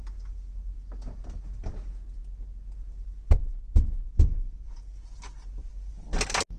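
Three dull thumps about half a second apart, a little past halfway, from work on a truck cab's plastic interior trim. Light clicks and rustling of handling, a brief rustle near the end, and a steady low hum underneath.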